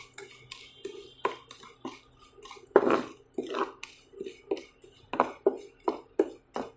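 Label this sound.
spatula in pan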